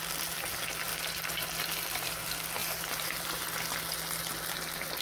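Flour-dredged croaker pan-frying in hot oil in a cast-iron skillet: a steady sizzle full of small crackling pops.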